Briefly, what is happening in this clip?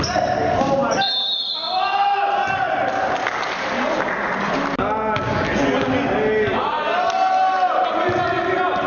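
Basketball game sound in a gym: a ball dribbling on the hardwood floor, sneakers squeaking in short high bursts, and players' voices calling out, all echoing in the large hall.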